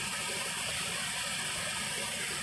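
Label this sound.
rushing water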